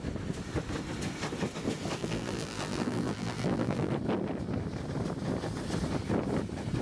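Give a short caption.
Heavy wind buffeting the microphone as it is held out of a moving train, over the train's steady running noise.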